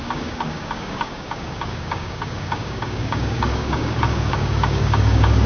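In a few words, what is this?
turn signal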